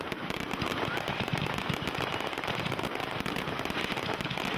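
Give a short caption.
Fireworks finale barrage: a dense, unbroken string of rapid pops and bangs, many shots going off at once, with crackling between them.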